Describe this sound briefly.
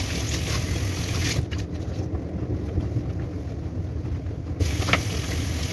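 Kitchen tap water running into a sink during hand dish-washing.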